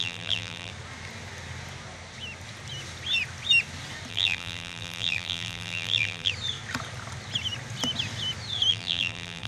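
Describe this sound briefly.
Ducklings peeping.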